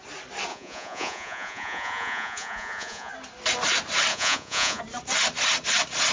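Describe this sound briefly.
A handsaw cutting by hand through a thick wooden beam, in quick, even back-and-forth strokes.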